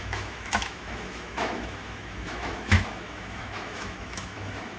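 A few scattered clicks and knocks of a screwdriver and fingers working on the plastic chassis and gearbox of a Huina 1573 RC dump truck during disassembly. The loudest knock comes about three seconds in.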